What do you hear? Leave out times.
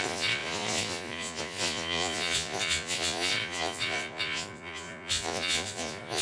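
Marbles rolling and clattering through a wooden marble run, a steady rolling rumble packed with clicks and knocks as they circle the carved wooden funnel, drop through it and run down the wooden tracks.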